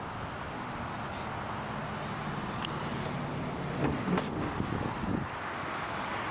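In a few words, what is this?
traffic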